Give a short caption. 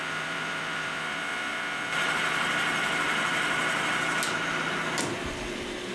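Metal lathe taking a turning pass on an O1 tool-steel bar: a steady motor and gear whine mixed with cutting noise.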